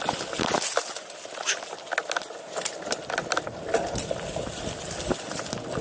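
Gravel bike rolling fast over a rocky dirt track: tyres crunching on gravel and stones, with frequent sharp clicks and rattles from the bike jolting over bumps, the loudest knock about half a second in.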